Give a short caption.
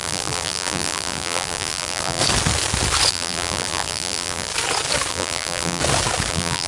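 Water splashing and dripping around a sit-on-top kayak: many small, irregular splashes and drips over a steady low rumble.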